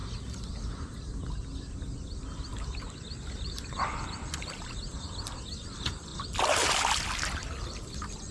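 A hooked snakehead splashing at the water's surface as it is drawn in to the bank, with a short splash about halfway through and the loudest splash a little later, over a steady low rumble.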